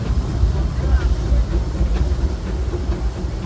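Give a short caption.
Disneyland Railroad steam train rolling along the track, heard from an open passenger car: a steady low rumble with people's voices over it.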